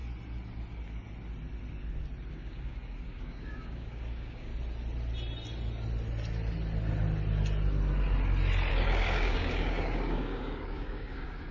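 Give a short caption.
Road traffic.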